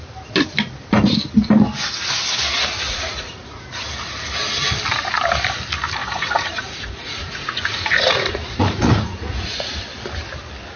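Water running and splashing in a kitchen sink, with a few sharp knocks of kitchenware a half to one and a half seconds in.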